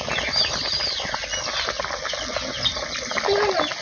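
Birds chirping, many short high calls several times a second, over the soft bubbling of curry boiling in an iron kadai.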